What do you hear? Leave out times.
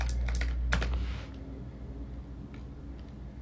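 Computer keyboard keys tapped in scattered, irregular clicks during beat making.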